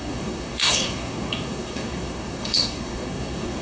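White plastic measuring spoons on a ring clicking against each other as they are sorted through by hand: two sharp clicks about two seconds apart, with a fainter tick between them, over quiet room tone.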